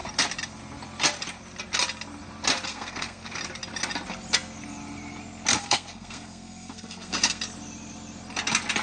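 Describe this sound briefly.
Tata Hitachi ZX33U mini excavator's diesel engine running steadily while it digs, with frequent sharp clanks and knocks from the bucket and arm linkage as the bucket scrapes and strikes the soil.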